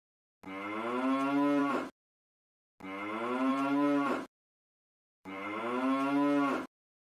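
A cow mooing three times, each moo about a second and a half long, rising slightly in pitch and dropping at the very end. The three moos are identical, one recorded moo repeated with dead silence between.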